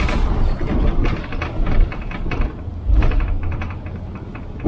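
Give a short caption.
Inside a city bus.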